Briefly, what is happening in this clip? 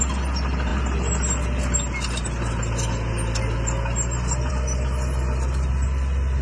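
Small crawler bulldozer's diesel engine running steadily as it pushes rocky fill.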